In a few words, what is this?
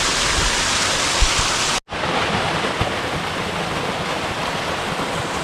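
stream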